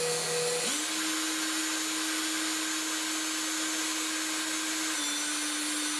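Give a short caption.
Makita cordless drill spinning a Singer 306K sewing-machine motor armature while 1000-grit sandpaper is held to its commutator to sand off the varnish-like grime: a steady motor whine with hiss.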